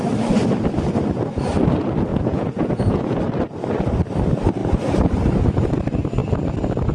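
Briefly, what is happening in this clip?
Rhaetian Railway Bernina line train running along the track, heard from on board.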